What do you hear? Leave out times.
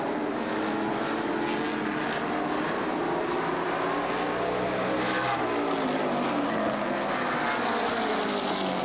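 Several super late model stock cars' V8 engines running hard in a pack, the pitch of each rising and falling as they accelerate, lift and pass.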